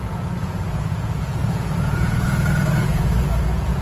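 A low steady rumble that swells about halfway through and eases again near the end.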